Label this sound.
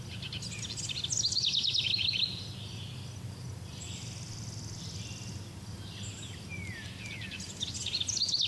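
animal call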